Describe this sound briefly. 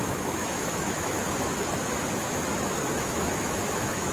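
Mountain stream in spate after heavy rain, its fast-flowing water roaring in a steady, unbroken rush.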